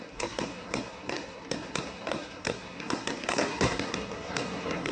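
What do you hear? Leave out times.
A long, rapid barrage of Ligurian mortaletti, small black-powder mortars fired one after another in sequence.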